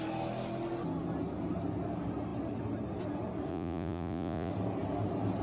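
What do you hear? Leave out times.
NASCAR Cup Series stock cars' V8 engines running past on the track, several engines at once.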